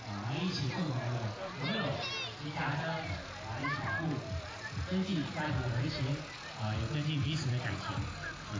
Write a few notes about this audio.
Triathlon, Children's sports competitions, Sony PCM D50, Binaural recordings